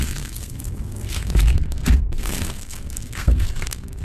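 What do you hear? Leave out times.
Clear slime full of foam beads being squeezed and worked by hand, the beads crackling and crunching.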